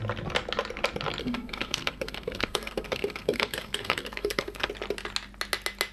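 Metal spoon, then a fork, stirring ice cubes in a glass of mojito: rapid clinks and scrapes of metal against ice and glass, stopping about six seconds in.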